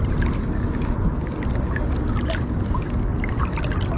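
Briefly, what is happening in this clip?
Steady low water noise of a creek with a continuous rumble, dotted with many small ticks and light splashes, and a faint steady high tone throughout.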